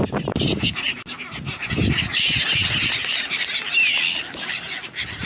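A flock of gulls calling over water: a jumble of harsh squawking calls, busiest in the middle, with a few low thumps near the start and about two seconds in.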